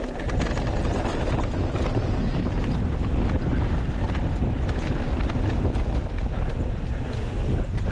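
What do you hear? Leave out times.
Wind buffeting the microphone as a mountain bike rides fast down a dusty dirt trail, with a steady rush of tyres on loose dirt and scattered clicks and rattles from the bike over bumps.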